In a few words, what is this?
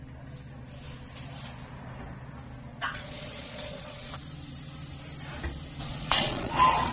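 range hood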